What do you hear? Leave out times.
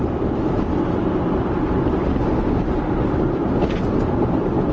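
Steady tyre and road noise inside a Tesla's cabin at highway speed.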